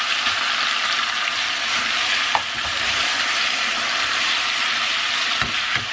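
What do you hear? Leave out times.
Pork belly and kimchi sizzling as they stir-fry in an enamelled pot.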